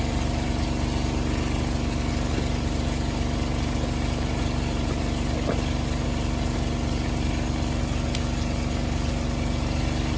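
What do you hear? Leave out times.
Robin engine driving a water pump, running steadily.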